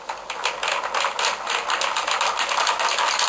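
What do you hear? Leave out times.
Balls rolling and clattering down the zigzag wooden tracks of a large wooden rolling ball clock.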